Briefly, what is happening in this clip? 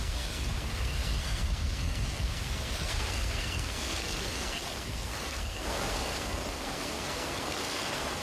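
Choppy sea with wind.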